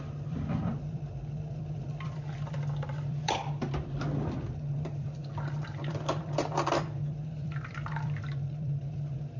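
Blended tigernut and ginger drink being strained through a cloth bag into a container, liquid trickling and splashing, with a sharp clink of dishes about three and a half seconds in and a quick run of three or four clinks around six and a half seconds in. A steady low hum runs underneath.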